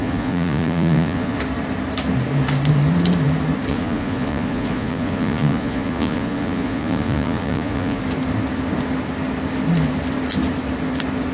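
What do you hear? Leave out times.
Light clicks and taps of small tools and parts being handled at a watchmaker's bench.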